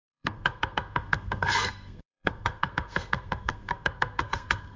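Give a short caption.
Kitchen knife chopping a shallot on a glass plate.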